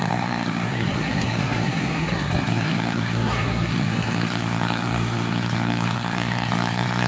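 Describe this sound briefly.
Diesel tractor engines running steadily under heavy load, hauling fully loaded sugarcane trolleys past.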